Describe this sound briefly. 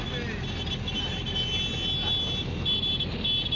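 Steady engine and road noise heard from inside a moving vehicle in traffic, with horns honking.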